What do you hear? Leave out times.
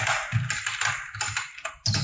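Typing on a computer keyboard: runs of quick key clicks in bursts, broken by short pauses, as code is entered.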